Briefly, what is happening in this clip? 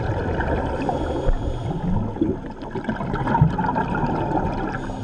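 Scuba divers' exhaled regulator bubbles, bubbling and gurgling, recorded underwater so the sound is muffled.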